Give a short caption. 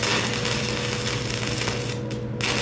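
Stick (arc) welder joining a steel post to a steel beam.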